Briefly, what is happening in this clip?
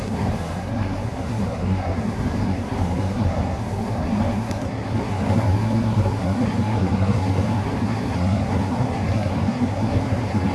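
A combine harvester's engine running steadily as it travels down a gravel road, heard from inside the cab as a low drone with a faint steady whine over it.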